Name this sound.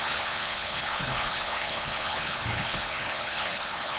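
frying pan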